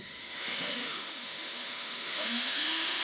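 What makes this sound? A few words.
drill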